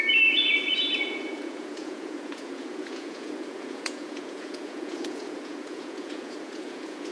Mikisew Provincial Park, Canada - Hermit thrushes
Hermit thrushes calling in the woods, at the end of a beaver pond. Telinga stereo parabolic mic with Tascam DR-680mkII recorder. EQ and levels post-processing.